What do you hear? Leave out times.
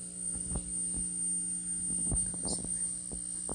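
Steady low electrical hum with a thin high whine over it, the idle hum of the powered speakers wired through the aux splitter with no audio playing. A few light knocks and clicks come through.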